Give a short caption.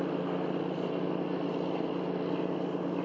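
Diesel engine of a gravel-carrier ship running steadily at low speed: a constant low drone with a steady hum that does not change.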